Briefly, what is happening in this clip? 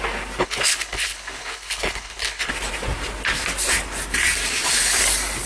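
A sheet of paper being folded and its creases pressed flat by hand: soft rubbing and rustling with a few sharp crinkles.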